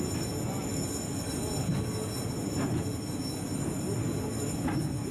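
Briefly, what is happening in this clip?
JR East Series E6 Shinkansen cars rolling slowly along the track while being hauled out on delivery: a steady low rumble of steel wheels on rail.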